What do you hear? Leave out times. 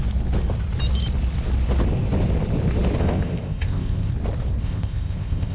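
Wind buffeting the microphone of a camera mounted on a moving gravel bike, with the bike's tyres rolling over a dirt and gravel track.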